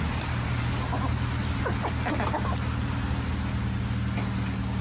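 Asil chickens clucking: a quick run of short clucks about two seconds in and a few more near the end, over a steady low hum.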